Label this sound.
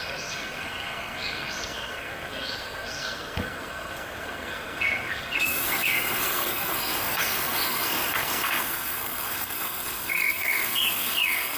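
birds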